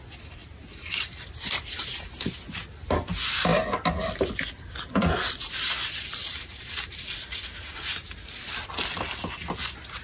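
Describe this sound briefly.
Thin plastic tablecloth rustling and crinkling as it is folded and handled, with occasional sharp snips of scissors cutting through the folded layers. The sounds come in short separate bursts with quiet between them.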